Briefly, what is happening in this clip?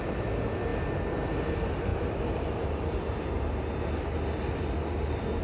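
Jet airliner engines heard from a distance as a steady rushing noise.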